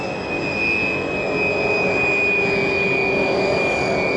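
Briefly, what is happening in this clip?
Hawker Siddeley HS 748's Rolls-Royce Dart turboprop engines running as the airliner taxis: an ear-splitting, steady high whine over a lower drone.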